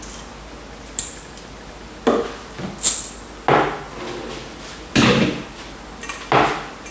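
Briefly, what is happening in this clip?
Washed glutinous rice trickling from a stainless-steel colander into a stainless-steel bowl with light rattling ticks.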